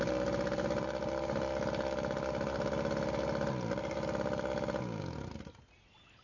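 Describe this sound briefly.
1991 Evinrude 3 hp twin, a two-cylinder two-stroke outboard motor, running steadily in a test tank after a cold start from ten years of storage.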